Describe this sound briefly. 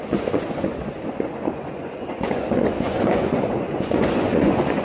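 Many distant fireworks and firecrackers going off all over a town.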